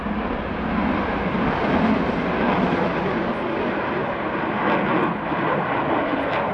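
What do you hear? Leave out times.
Jet noise from an RAF Eurofighter Typhoon FGR4's twin EJ200 turbofan engines as the fighter manoeuvres overhead, with the pitch sweeping up and down as it passes.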